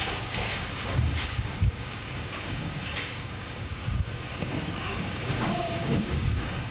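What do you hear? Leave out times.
Steady, hissing room noise with a fluctuating low rumble and a few scattered knocks and rustles while people move about a church sanctuary.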